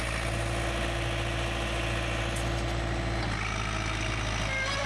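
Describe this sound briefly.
Four-cylinder diesel engine of a New Holland Ford 555E backhoe loader running steadily at idle.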